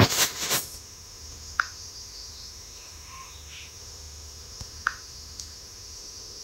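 A loud rough burst of noise lasting about a second at the start, then two faint short clicks about one and a half and five seconds in, over a steady faint high hiss. The clicks are a smartphone's touch-screen tap sounds as the app's screens are tapped.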